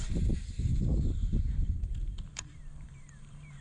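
A cast with a baitcasting rod and reel: a swish as the rod sweeps through at the start, then wind buffeting the microphone. A sharp click comes about two and a half seconds in, followed by a steady low hum.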